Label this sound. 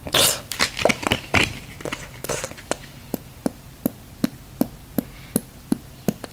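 clicks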